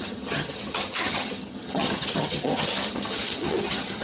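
Large cardboard shipping box being opened by hand: its flaps scrape, rustle and bump in a series of irregular short rasps and knocks.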